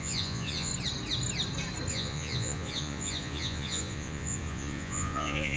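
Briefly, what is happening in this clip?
A bird singing outdoors.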